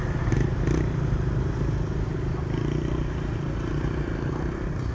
Soundscapes > Urban
Giao Thông Tại Cổng Khu Công Nghiệp Bình Hoà - Trafic Front Of Khu Công Nghiệp
Trafic front of Khu Công Nghiệp Bình Hoà. Record use iPhone Plus 7 Plus smart phone 2025.11.21 14:45
car, motorcycle, road, trafic, trafico, truck